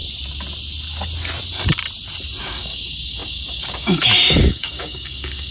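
A few sharp metallic clicks of a socket being worked by hand on the aluminium intake manifold bolts, over a steady low hum and a high hiss.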